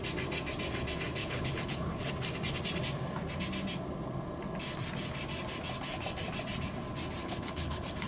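Folded cotton pad rubbed quickly back and forth on paper, working soft pastel powder into it: a dry brushing scratch of several strokes a second, in bouts with a brief pause a little after three and a half seconds in.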